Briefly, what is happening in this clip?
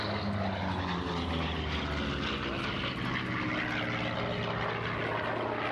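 Single-engine piston warbird flying by.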